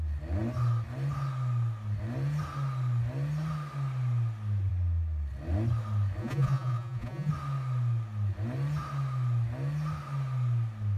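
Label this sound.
car engine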